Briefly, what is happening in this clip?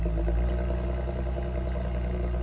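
Mercedes-Benz W204 C350's 3.5-litre V6 starting.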